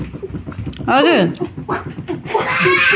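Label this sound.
voice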